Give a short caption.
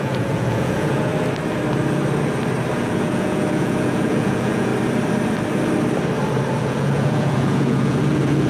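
Inside the cab of a large mining haul truck under way: its big diesel engine and drive run with a steady drone and a faint high whine.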